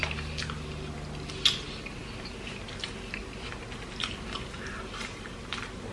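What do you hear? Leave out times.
Close-miked chewing and biting of chili cheese fries dipped in ranch.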